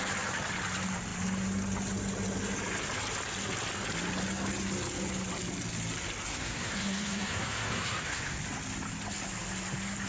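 Classic Fiat Panda 4x4 engine running at low speed as the car crawls along a muddy track, its steady hum dipping and returning over a constant hiss.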